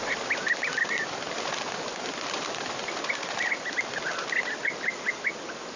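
European bee-eaters calling: short chirping calls in loose runs, over a faint steady background.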